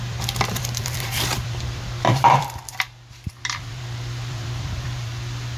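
Handling noise close to the microphone as the wooden target board is handled: rustling, then two sharp rubbing scrapes about two seconds in, followed by a few small clicks.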